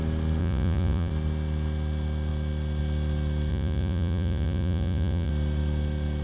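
Blade 400 electric RC helicopter in flight, recorded from a camera on its tail fin: a steady buzzing hum from the spinning main rotor and drivetrain. Its pitch eases down slightly toward the end.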